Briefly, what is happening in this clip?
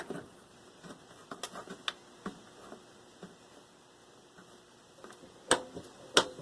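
Heathkit GR-64 tube shortwave receiver giving faint, scattered clicks and crackles while its knobs and band switch are turned.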